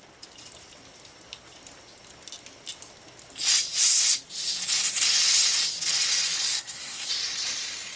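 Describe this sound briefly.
Aerosol brake cleaner sprayed onto a roller rocker arm to flush out metal filings.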